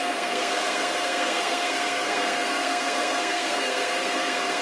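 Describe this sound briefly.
Steady rushing blower noise with a constant whine from a foundry blower running during a molten-iron pour.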